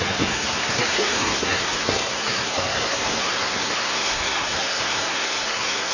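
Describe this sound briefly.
Steady rain falling, a dense even hiss.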